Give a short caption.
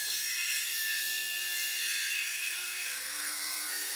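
Small high-speed electric power tool running steadily with a hissing, grinding noise, its pitch wavering as it works.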